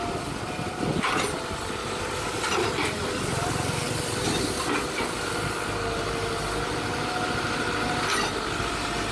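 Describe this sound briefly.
Caterpillar hydraulic excavator's diesel engine running under working load as the boom and bucket swing and dig.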